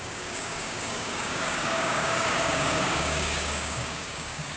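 A truck and then a car drive past on a wet road. Tyres hiss on the wet asphalt with a low engine hum, swelling to a peak about halfway through and then fading away.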